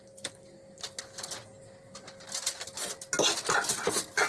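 Kitchen handling sounds as a whole snapper is stuffed with steamed greens on a foil-lined tray: scattered light clicks, then a louder run of clinks and scraping from a utensil about three and a half seconds in.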